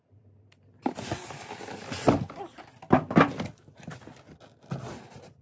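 Packaging being handled as a compact twin-tub washing machine is unboxed: rustling and scraping of cardboard, styrofoam inserts and plastic wrap. It starts about a second in, with a few louder scrapes or knocks around the middle.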